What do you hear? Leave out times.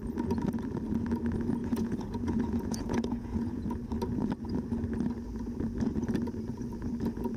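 Loaded fishing kayak being hauled over the ground.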